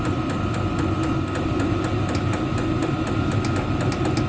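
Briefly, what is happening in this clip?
VEVOR 8 kW all-in-one diesel air heater running: a steady blower whine with the fuel pump ticking evenly.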